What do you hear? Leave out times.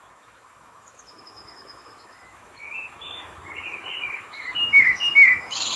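Songbirds singing.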